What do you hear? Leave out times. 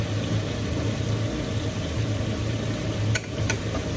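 Marinated lamb steaks sizzling in a pan on a gas hob, over a steady low hum.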